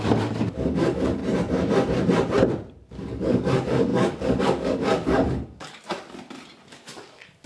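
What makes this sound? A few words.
handsaw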